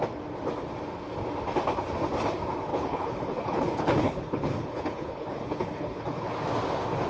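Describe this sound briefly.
Indian Railways express coach running fast on the rails, its wheels clattering over the rail joints, heard from the open doorway.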